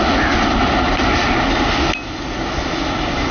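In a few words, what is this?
electric locomotive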